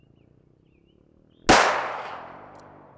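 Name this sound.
revolver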